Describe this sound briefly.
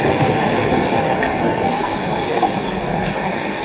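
Underwater scuba ambience: a steady bubbling and gurgling of divers' exhaled air from their regulators, with a few faint clicks, swelling and easing in loudness.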